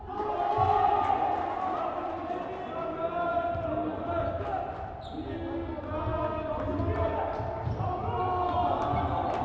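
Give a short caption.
Basketball game in a reverberant gym.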